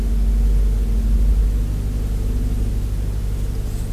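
A steady low hum with faint constant tones above it, unchanging throughout, with a faint tick near the end.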